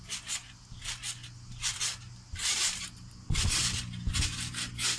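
A child bouncing on a trampoline: a run of soft, quick strokes as he bounces on the mat, then one heavy thump about three and a half seconds in as he lands on his back for a kaboom, which flips him over.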